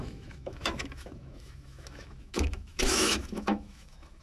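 A DeWalt cordless driver run in short bursts about three seconds in, after a few light knocks on the truck's cab metal.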